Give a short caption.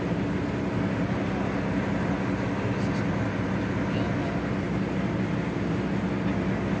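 A steady low engine drone with a constant wash of noise, unchanged throughout, and faint indistinct voices beneath it.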